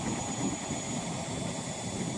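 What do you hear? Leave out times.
Power ice auger boring through lake ice, with a loud, steady grinding and chattering.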